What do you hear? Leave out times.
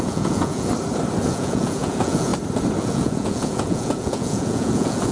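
Steam whistle of Bulleid West Country class locomotive 34028 Eddystone.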